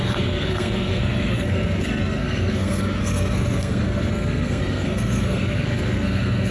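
Steady low rumble with a low, even hum and a few faint clicks.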